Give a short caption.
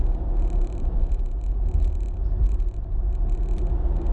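Car driving at steady cruising speed, heard from inside the cabin: a heavy low rumble of road and engine noise with a constant hum over it, unchanging throughout.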